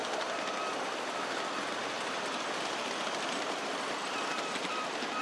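Cars of a 1.5-inch-scale riding train rolling along the track: a steady rumble and clatter of small steel wheels on rail, with a few brief high squeaks.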